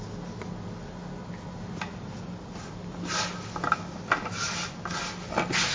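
Hands tossing and separating floured, freshly cut noodle dough on a wooden board: soft brushing and rubbing, in a few short bursts mostly in the second half.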